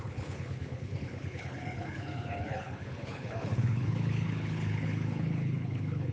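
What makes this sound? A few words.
engine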